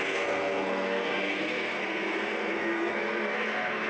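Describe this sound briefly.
Engines of a pack of strictly stock race cars running together as they race around the track, several engine notes at different pitches overlapping at a steady level. The sound is played back through a television's speaker.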